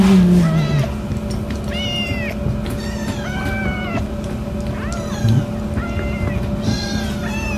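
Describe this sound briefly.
Tabby kitten mewing over and over in short, high, squeaky cries while it suckles from a milk bottle.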